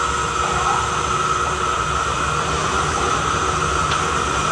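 Airbus A320 running on the apron during pushback: a steady whining hiss with a high whine held level throughout.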